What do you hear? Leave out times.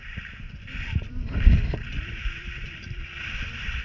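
Skis scraping over snow, a steady hiss that swells and fades turn by turn, with low wind buffeting on the microphone and a couple of short thumps.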